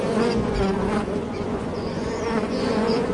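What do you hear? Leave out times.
Honey bees buzzing at a hive entrance: a dense, steady hum of many bees, with single bees flying close past now and then, their buzz rising and falling in pitch as they go by.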